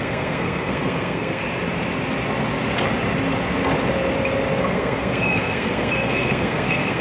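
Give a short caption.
Excavator engine running steadily as its bucket breaks up a wood-framed house, with crashes of splintering timber and falling debris.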